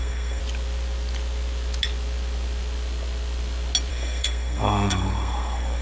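Metal spoon clicking against a plate of fried rice: one sharp click about one and a half seconds in, then two more in quick succession about two seconds later, over a steady electrical hum.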